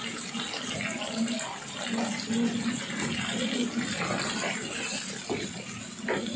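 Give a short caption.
A pan of rendang sauce simmering with a steady bubbling sizzle.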